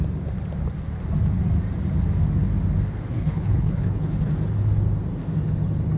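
Wind buffeting a handheld camera's microphone: a loud, uneven low rumble that eases a little near the end.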